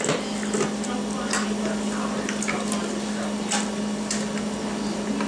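Dry dog kibble clicking against a stainless steel bowl as a small hand picks through it: a few sharp, scattered clicks over a steady low hum.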